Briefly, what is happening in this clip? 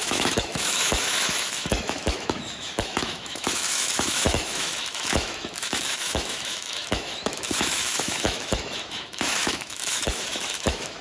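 Atom Bomb and Cobalt Bomb multi-shot firework cakes firing together.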